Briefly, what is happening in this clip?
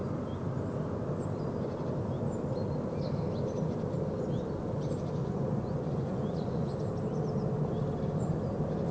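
Distant jet airliner taking off, a low rumble that grows steadily louder as it rolls and climbs out. Small birds chirp throughout.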